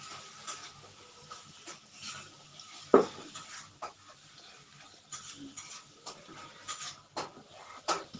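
Scattered light clicks and knocks of fingers working rice on a plastic plate and of dishes being bumped on the table, with one sharp knock about three seconds in.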